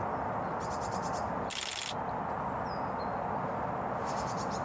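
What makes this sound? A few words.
camera shutter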